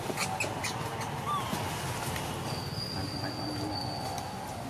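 Soft sounds of a baby monkey being handled on dry leaf litter: a few sharp crackles of leaves in the first second, then a brief faint squeak about one and a half seconds in. A thin steady high whistle runs through the second half.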